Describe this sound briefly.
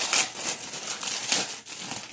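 Plastic shipping mailer bag being torn open and crinkled by hand.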